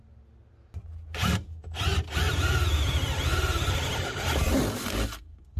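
Cordless drill boring a pilot hole through the cab's sheet-metal body panel for a bolt hole, running for about three seconds and then stopping. A couple of short knocks come just before the drilling starts.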